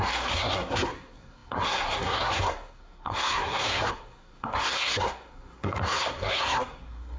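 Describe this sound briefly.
Bridge City block plane shaving a strip of jarrah down to thickness, in a series of strokes.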